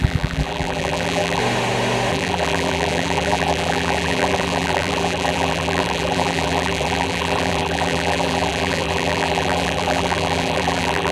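Reef aquarium's pumps and water circulation running: a steady rushing noise over a low hum, which grows louder about half a second in and then holds level.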